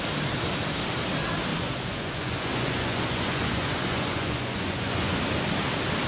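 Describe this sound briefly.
Waterfall plunging into a rock pool close by: a steady rushing of falling water.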